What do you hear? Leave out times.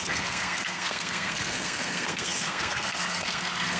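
Woodworking machinery running: a steady motor hum under a dense hiss.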